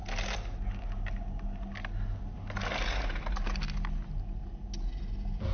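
Chainsaw starter cord being yanked several times, each pull a short rasping rip, over a steady low hum.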